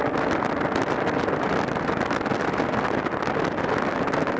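Motorcycle riding at road speed: steady wind rush on the microphone with the engine running underneath.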